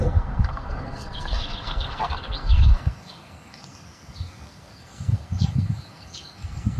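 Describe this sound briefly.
Small birds chirping over outdoor ambience.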